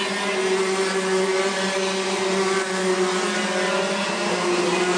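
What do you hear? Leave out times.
Several racing kart engines buzzing at high revs as a pack of karts passes, their pitches shifting up and down.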